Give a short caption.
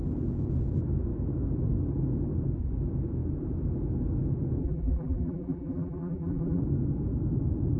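Steady low rumble of a car's cabin on the move, with two sharp hiccups.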